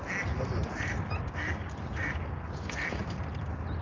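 A duck quacking faintly and repeatedly, one short call about every half second or so.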